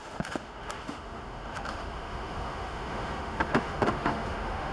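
A few light clicks and crackles of a plastic toy blister pack being handled, at the start and again about three seconds in, over a faint steady low background rumble that slowly grows louder.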